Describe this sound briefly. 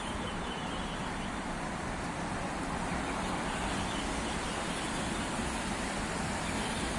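Steady city street traffic noise: cars and buses passing on a wet road.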